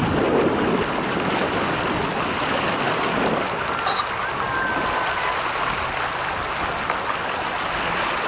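Lake water rushing and splashing steadily along a sailing catamaran's hulls, mixed with wind, with a louder surge in the first second.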